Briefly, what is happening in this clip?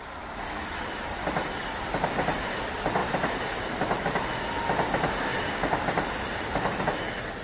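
Two ICE high-speed electric trains passing one after the other. The first gives a rapid, irregular clatter of wheels over rail joints and points.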